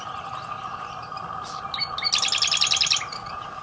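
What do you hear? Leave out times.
Marsh wren singing.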